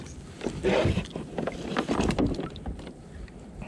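Scattered short knocks and clatter on a plastic sit-on kayak while a small flathead just landed is handled on deck. The sharpest knock comes about two and a half seconds in.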